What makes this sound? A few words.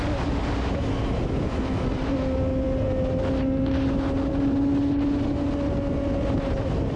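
motorcycle engine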